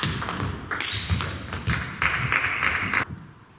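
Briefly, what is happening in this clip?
Table tennis rallies.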